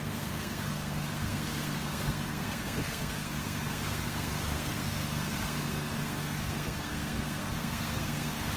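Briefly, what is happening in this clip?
A motorboat engine running at a steady speed, a constant low hum, under the rush of wind and water.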